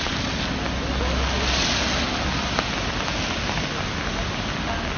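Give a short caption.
Steady rain on a wet city street.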